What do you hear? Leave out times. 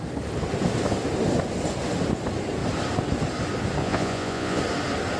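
Passenger train running at speed, heard from on board: a steady rumble of wheels on rails mixed with wind, with a few faint clicks from the track.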